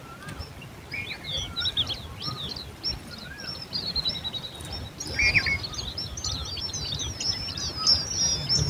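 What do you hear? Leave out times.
Tailorbird nestlings begging in the nest: faint, thin, high chirping that goes on almost without pause.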